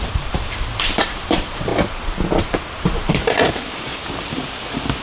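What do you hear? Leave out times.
Shovel digging a hole in forest soil beside a post: irregular chops and scrapes of the blade into the dirt, a couple of dozen strokes with uneven gaps.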